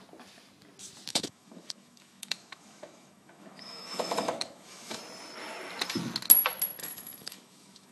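Sharp metallic clicks and clinks as small metal hanger bolts and fittings are handled, with a stretch of rustling handling noise in the middle and the loudest click about two-thirds of the way through.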